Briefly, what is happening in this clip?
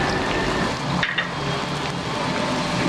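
Mixed vegetables sizzling in hot olive oil in a nonstick frying pan while a wooden spatula stirs them, with a few light spatula knocks against the pan.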